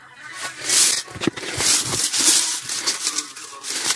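Rustling of tomato vines and leaves as ripe tomatoes are pulled off by hand, in irregular short bursts.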